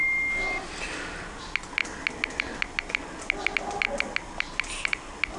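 A smartphone message notification: a single steady beep that fades over about a second. Then comes a quick, irregular run of soft clicks from the phone's on-screen keyboard as a reply is typed.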